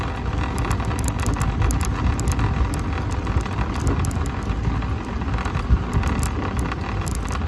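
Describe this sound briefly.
Mobility scooter driving along a paved path: a steady rumble of the wheels and drive motor with a faint steady whine and small rattles.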